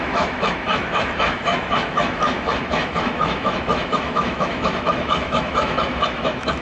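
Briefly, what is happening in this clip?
FS class 740 steam locomotive working under steam as it approaches.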